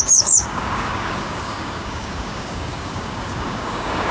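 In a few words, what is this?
robin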